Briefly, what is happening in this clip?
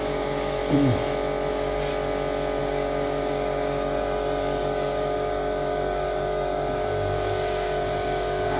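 A CO2 laser machine's electrical hum.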